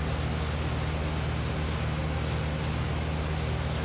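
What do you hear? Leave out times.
Large diesel farm machinery engine running steadily, with a constant low hum under a wide rushing noise.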